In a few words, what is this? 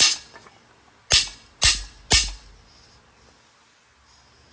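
hammer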